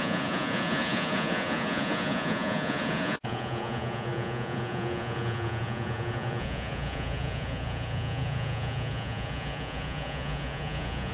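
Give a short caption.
Kaman K-MAX helicopter's turboshaft engine and intermeshing rotors running. The audio is made of several cut-together sections.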